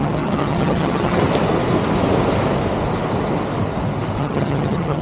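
Steady wind noise on the microphone over the wash of small waves breaking on a sandy shore.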